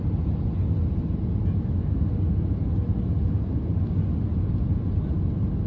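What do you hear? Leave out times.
Steady low rumble of jet engines and rushing air heard inside an airliner cabin on final approach, descending toward the runway just before touchdown.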